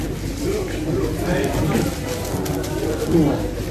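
Rapid plastic clicking and clatter of a 7x7x7 speedcube being turned, over background voices.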